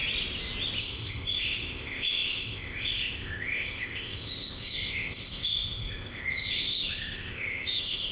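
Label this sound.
songbird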